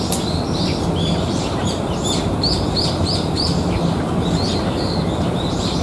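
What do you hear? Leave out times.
Small birds chirping and calling again and again in the trees, short high notes that come in quick runs, over a steady low background rumble.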